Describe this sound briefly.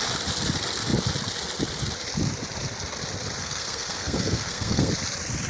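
Water from a TATA 7.5 hp solar pump gushing out of an open black delivery pipe and splashing onto sandy ground: a steady rushing hiss, with wind buffeting the microphone.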